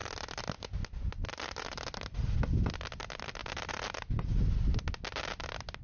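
Small 'gnome' ground firework going off: a hissing spray of sparks with dense, continuous crackling and scattered sharper pops.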